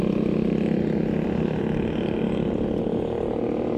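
Motor scooter engine running steadily at cruising speed, with a rumble of wind and road noise.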